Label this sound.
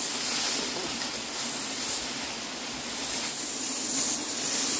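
bees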